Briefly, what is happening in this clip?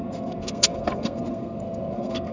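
Metal hand tools clicking and tapping on an aluminum sheet and a steel fixture table as a dial caliper and steel rule are handled: about a dozen sharp clicks.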